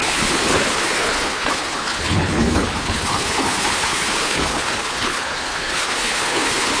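Small waves breaking and washing onto a shallow shore, with wind rumbling on the microphone.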